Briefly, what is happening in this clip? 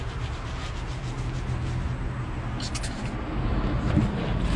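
Hands scrubbing shampoo lather into hair close to the microphone, with a low rumble underneath.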